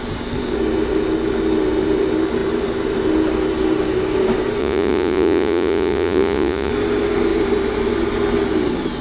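Commercial countertop blender motor running at high speed, pureeing fresh fruit into juice. The whine comes up just under half a second in, holds steady, then winds down near the end.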